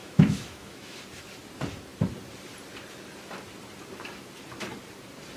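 A few scattered knocks and dull thumps of things being handled and someone moving about and getting up. The loudest thump comes about half a second in, two more come around two seconds in, and fainter taps follow, over quiet room tone.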